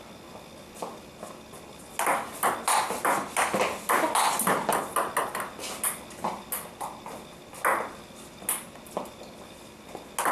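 Table tennis ball clicking off paddles and bouncing on the table. The clicks come in a quick, irregular run, then as scattered single hits, and bunch up again near the end.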